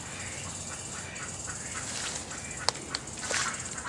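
Birds calling in short repeated calls over a steady, high, pulsing buzz, with two sharp clicks about three seconds in.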